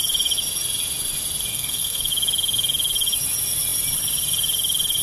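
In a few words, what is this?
cricket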